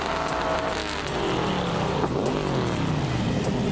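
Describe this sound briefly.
Pickup truck engines revving hard during donuts and burnouts, the pitch climbing and falling again and again, with tires squealing and spinning on the pavement.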